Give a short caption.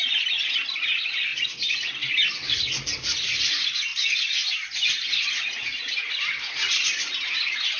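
A flock of budgerigars chattering and chirping, a dense, fast twitter of many birds at once.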